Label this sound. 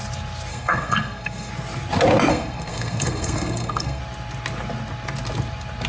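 oil filter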